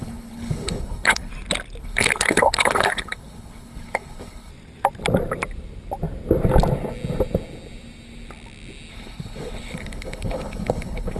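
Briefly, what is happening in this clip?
Muffled underwater water noise, with sloshing and gurgling around a submerged action-camera housing and scattered knocks.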